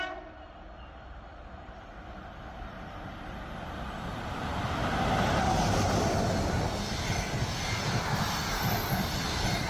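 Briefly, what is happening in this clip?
Passenger train hauled by an EP1M electric locomotive approaching and passing close at speed.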